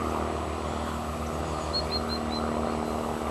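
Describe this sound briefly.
Steady low drone of a distant engine with an even pulsing hum.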